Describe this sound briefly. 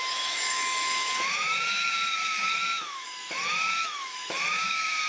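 A small handheld vacuum-blower motor switches on.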